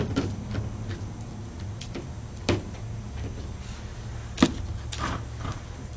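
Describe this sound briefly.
A few light, separate taps and clicks as small resin decoration pieces are picked off a plastic plate and handled on the table, over a steady low hum.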